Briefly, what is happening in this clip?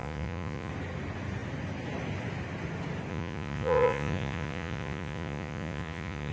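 Steady street traffic noise.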